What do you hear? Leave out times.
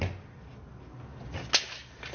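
Irregular sharp clicks and light knocks from a tape measure being pulled out and handled on a beadboard panel.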